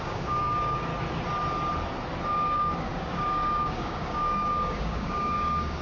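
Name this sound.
reversing alarm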